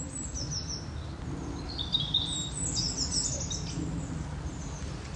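Small birds chirping in several short bursts of high, quick notes over a low, steady background rumble.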